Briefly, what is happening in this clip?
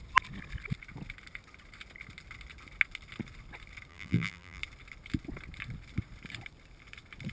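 Underwater water noise picked up through a diving camera.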